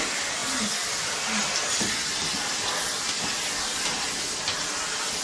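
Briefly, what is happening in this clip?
Canister vacuum cleaner running with a steady hiss of suction as its floor nozzle is drawn over a dog's coat.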